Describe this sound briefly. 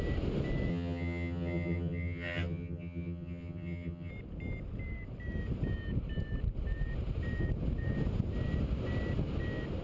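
Paragliding variometer beeping rapidly over strong wind noise on the microphone. The pitch of the beeps drifts slowly up and down with the climb rate, the sign that the glider is climbing in lift.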